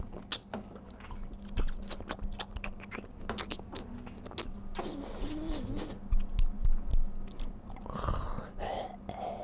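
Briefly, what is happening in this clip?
Close, wet mouth sounds of a man's lips sucking and smacking on fingers held at his mouth: many irregular clicks.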